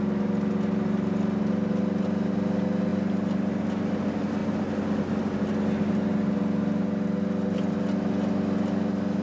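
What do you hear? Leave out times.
Goggomobil's small air-cooled two-stroke twin engine running steadily as the car cruises along, heard loud from inside the tiny cabin.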